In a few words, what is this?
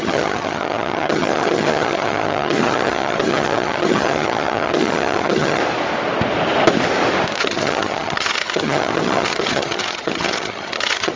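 fireworks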